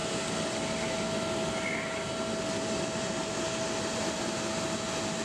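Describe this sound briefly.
Steady, loud rushing noise from aircraft machinery running at a parked Boeing 777.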